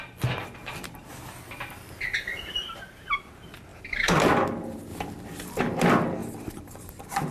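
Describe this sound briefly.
Handling noise as a roll of laminating film on its cardboard core is slid onto a laminator's metal supply shaft: several knocks and thuds.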